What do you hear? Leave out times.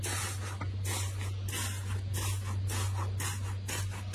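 Hand pressing into the dried crust of a pan of slime, which crunches and crackles with each press.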